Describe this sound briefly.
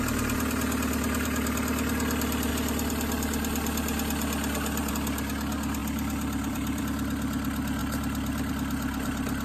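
Opel Vectra B 1.6 Ecotec four-cylinder petrol engine starting up.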